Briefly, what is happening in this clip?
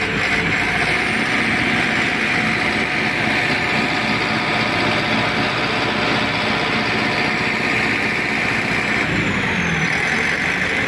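Caterpillar motor grader's diesel engine running steadily under load as the machine grades, with a dense, constant mechanical noise throughout.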